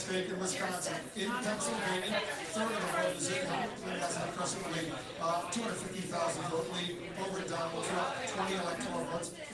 Flatbush - Ditmas Park, Brooklyn, NY, USA - Election Night in a Bar in Brooklyn.
Election Night in a Bar in Brooklyn.
USA presidential election of 2016, held on Tuesday, November 8, 2016.
Zoom H4n